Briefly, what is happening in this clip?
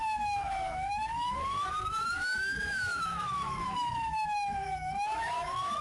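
Siren wailing loudly.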